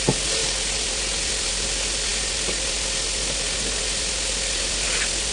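Food sizzling in a frying pan, a steady even hiss, with a single sharp click about a third of a second in.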